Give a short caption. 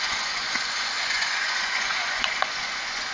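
Mountain bike rolling over cobblestones: a faint, steady rattle of tyres and bike on the stones.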